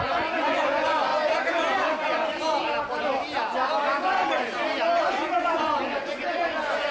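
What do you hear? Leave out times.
Several voices talking over one another at once, a tangle of overlapping speech in an argument among bus passengers.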